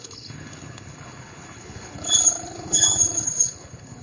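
A child's voice imitating a truck engine, a buzzing, rolling 'brrrm' held at a steady pitch for about a second and a half, starting about two seconds in.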